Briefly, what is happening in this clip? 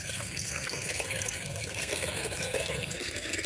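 Water pouring from a pipe into a plastic basin, splashing over a snake carcass as it is rinsed and cleaned by hand.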